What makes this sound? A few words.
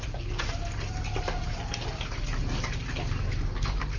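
rooster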